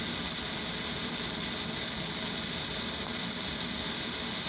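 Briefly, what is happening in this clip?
Fiber laser marker engraving a metal plate: a steady hiss and sizzle as the beam hatches across the metal.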